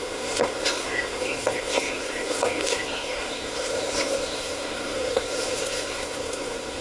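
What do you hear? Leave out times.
Large kitchen knife cutting raw sheep offal on a wooden cutting board.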